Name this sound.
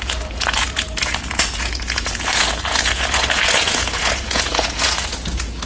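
plastic wrap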